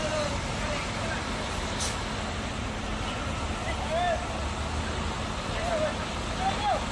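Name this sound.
bus engine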